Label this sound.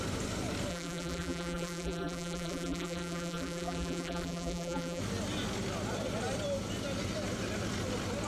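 concrete mixer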